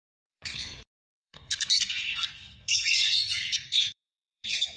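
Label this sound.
lovebird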